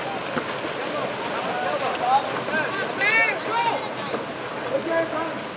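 Several voices shouting and calling at once over the continuous splashing of water polo players thrashing in the pool, with one higher shout about three seconds in.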